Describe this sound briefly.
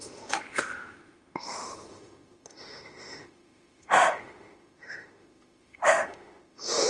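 A woman breathing hard through a set of single-arm dumbbell rows.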